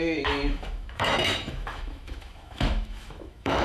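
Dishes being set down on a wooden table: a plate and a bowl knock against the wood and cutlery clinks. There are three sharp clatters, each with a short ring: about a second in, near three seconds, and near the end.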